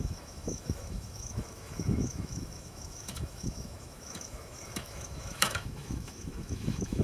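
Insects chirping steadily, a high pulsing chirp about three times a second, over low irregular thuds and handling noise from knife work on raw goat meat, with one sharp click near the end.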